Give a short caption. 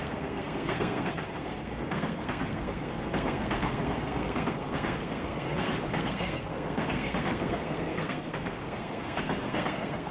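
Container wagons of a long freight train rolling past in a steady stream, wheels clattering over the rail joints without letup.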